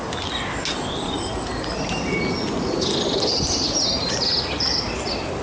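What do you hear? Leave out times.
Birds chirping in short bursts over steady outdoor background noise.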